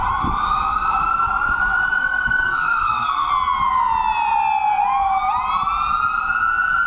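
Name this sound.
siren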